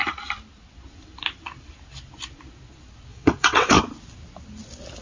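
Light clicks and taps of small objects handled on a countertop, with a quick cluster of sharper knocks about three to three and a half seconds in.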